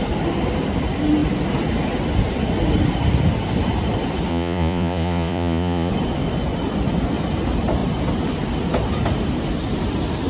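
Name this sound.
train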